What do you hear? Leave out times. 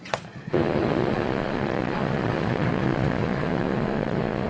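A few light knocks.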